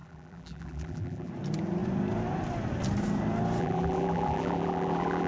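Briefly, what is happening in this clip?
A 2007 Jaguar XKR's supercharged V8, heard from inside the cabin.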